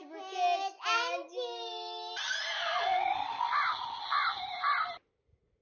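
Channel intro sting of children's voices: pitched, sliding calls for about two seconds, then nearly three seconds of high shrieking over a noisy wash with three repeated squeals, cutting off suddenly about five seconds in.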